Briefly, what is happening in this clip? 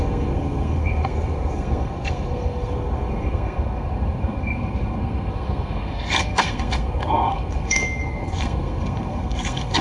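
Outdoor ambience dominated by a steady low wind rumble on the microphone, with a few faint clicks.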